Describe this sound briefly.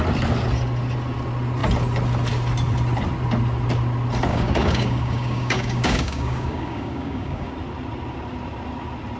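Autocar WXLL garbage truck with a McNeilus front-loader body.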